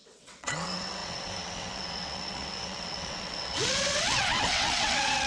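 GEPRC Cinelog35 cinewhoop's four brushless motors spinning with no propellers fitted, so the drone stays put. They start about half a second in with a steady high whine. About three and a half seconds in they are throttled up, louder, with a wavering, rising pitch.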